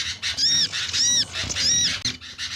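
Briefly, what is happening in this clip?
Bird-lure recording mixing the calls of small garden birds, among them olive-backed sunbird, prinia and sooty-headed bulbul: dense, high-pitched chirps repeated rapidly in quick bursts with brief breaks.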